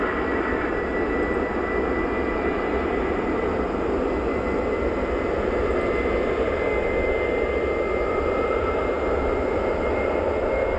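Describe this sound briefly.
Boeing 737-300's twin CFM56-3 turbofans at takeoff thrust: a steady high whine over a broad jet roar, the whine edging slightly up in pitch.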